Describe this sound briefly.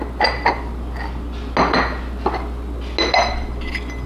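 Light clinks and taps of a utensil against small ceramic dishes, some ringing briefly, as grated ginger and crushed garlic are scraped into a zip-top bag of chicken.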